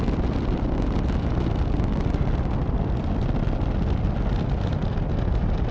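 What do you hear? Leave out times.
Space Shuttle solid rocket booster firing, heard from a camera mounted on the booster.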